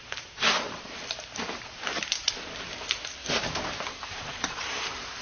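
Footsteps treading over quilted duvets laid across a corridor floor, several steps each giving a soft rustle of fabric, the last ones landing on carpet.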